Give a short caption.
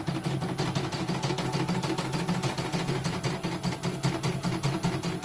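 CNY computerized embroidery machine stitching a design at speed, with a fast, even stitch-by-stitch clatter over a steady motor hum. It is running a test pattern normally after the repair that cured its blank, unresponsive fault.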